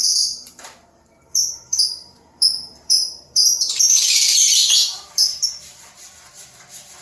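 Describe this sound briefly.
Lovebirds chattering.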